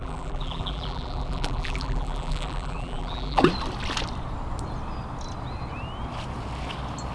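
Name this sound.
splash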